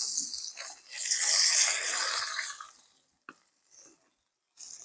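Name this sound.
frying food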